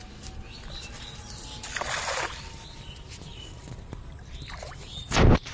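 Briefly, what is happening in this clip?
Cast net landing on a river.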